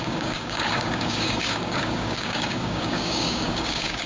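Thin Bible pages being leafed through by hand, rustling and crackling in several short flurries.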